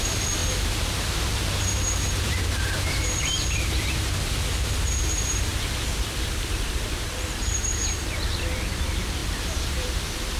Jelena-Santic-Friedenspark, Marzahn, Berlin - wind in reed, cuckoo calling
on a wooden bridge over the river Wuhle, wind in reed, call of a cuckoo
(SD702, DPA4060)
Berlin, Germany, 23 May